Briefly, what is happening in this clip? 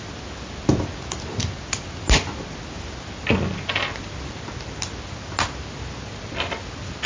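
Plastic K'nex rods and connectors being handled and snapped together: a handful of quiet, sharp clicks.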